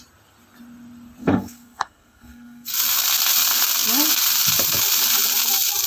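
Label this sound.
frying pan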